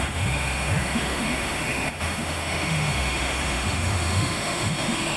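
Vertical milling machine's end mill cutting the edge of a thick white plastic sheet as it is fed by hand, a steady grinding, shaving sound over the hum of the machine's motor.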